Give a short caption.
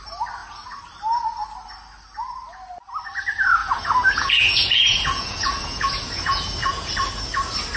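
Wild birds chirping and calling in short gliding phrases over a steady, fast-pulsing background.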